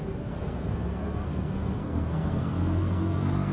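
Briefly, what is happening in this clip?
Motor vehicle engine running with road noise.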